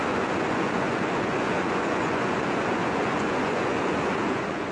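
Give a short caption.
Steady rushing of river water.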